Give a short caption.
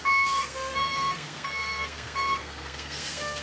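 Natural-gas Peterbilt 320 front-loader garbage truck working a dumpster: the engine runs and rises in pitch as the hydraulic arms move, with sharp metal clanks and air-brake hisses.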